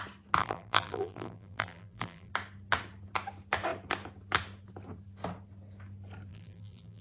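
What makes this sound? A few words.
pop-it toy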